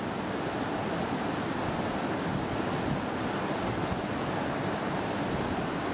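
Steady rush of flowing water from a forest river, an even noise with no breaks.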